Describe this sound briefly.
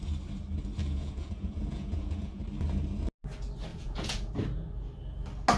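Low steady hum with hiss from the Ei Melos Luxe radio-gramophone.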